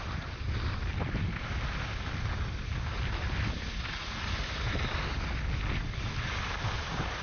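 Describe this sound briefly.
Wind buffeting a skier's camera microphone, a steady low rumble.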